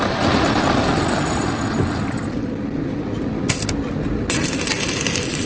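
A lathe running steadily, a continuous even machine noise, with a short loud burst right at the start.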